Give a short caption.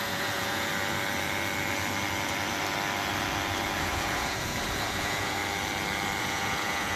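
Angle grinder running steadily with its blade in the mortar joints of a brick wall, grinding out the old mortar for repointing: a continuous high motor whine with the grind of the blade in the joint.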